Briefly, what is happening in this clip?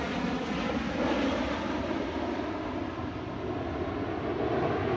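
Jet engine noise from a Harrier II jump jet's Rolls-Royce Pegasus turbofan as it flies slowly overhead.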